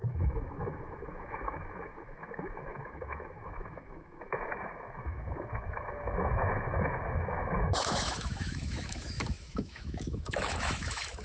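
A hooked bass splashing and thrashing at the water's surface, heard slowed down and muffled for most of the time. A little before the end the sound returns to normal speed with water splashing and wind as the fish is played beside the boat.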